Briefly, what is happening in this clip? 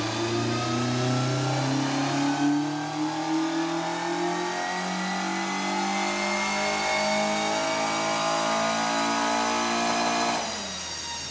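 Peugeot 205's four-cylinder engine on individual throttle bodies running a load sweep for final ignition-advance mapping, its revs climbing steadily from about 2,500 toward 7,000 rpm.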